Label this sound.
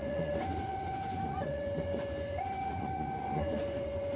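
level crossing alarm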